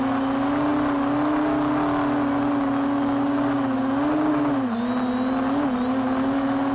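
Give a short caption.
Quadcopter drone's motors and propellers running steadily in flight.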